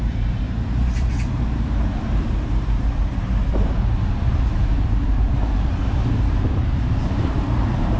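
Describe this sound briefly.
Busy city road traffic: cars and other vehicles running and driving past in a steady rumble.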